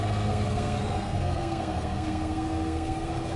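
Cummins ISL 8.9 inline-six turbodiesel of a Thomas Saf-T-Liner HDX school bus running, heard from inside the passenger cabin as a steady low drone.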